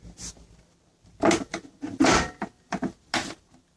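Smoked plastic dome lid of a Philips Radiola 'Pompon' record player being lowered and shut onto its base: a run of hard plastic clicks and knocks, the loudest a little over two seconds in.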